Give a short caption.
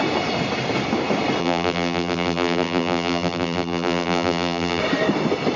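Freight train of container wagons rolling through a level crossing, wheels clickety-clacking over the rail joints, with the crossing's warning bell ringing steadily over it.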